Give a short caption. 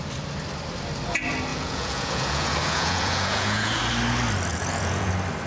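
Classic Mercedes-Benz SL roadster's engine accelerating away from a standing start and passing close by. Its pitch rises.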